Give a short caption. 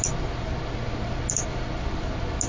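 A few sharp computer mouse clicks over faint room noise.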